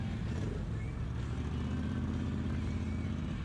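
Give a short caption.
ATV engine running under load, its revs rising and falling; the machine is a Polaris Sportsman 850 with its 850 cc parallel twin.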